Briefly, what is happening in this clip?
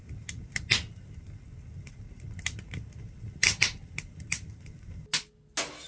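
Firewood crackling and popping in a wood stove, with irregular sharp clicks and knocks, some from a metal mess tin being handled.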